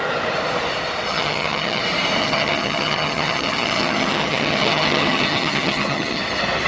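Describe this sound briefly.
A long container freight train passing at speed: continuous rumble and clatter of its wagon wheels on the rails.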